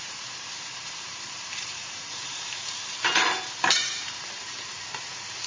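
Fish frying in hot oil, a steady sizzle: whitebait deep-frying in a pan half-filled with oil and cod skin-side down in a hot frying pan. Two brief louder noises come a little past halfway, and the sizzle swells near the end.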